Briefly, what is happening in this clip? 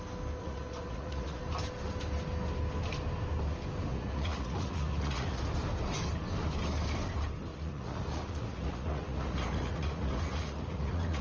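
Tram interior: a steady electrical hum with a high, even tone while the tram stands.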